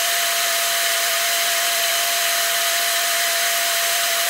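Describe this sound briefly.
Sandblasting gun in a blast cabinet blasting abrasive onto a small metal oil bottle: a steady, even hiss of compressed air with a thin constant whistle running through it.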